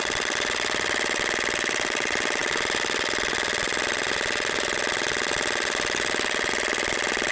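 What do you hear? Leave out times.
OS FS-30 Surpass four-stroke glow engine running on its first run with a new valve spring, turning a propeller.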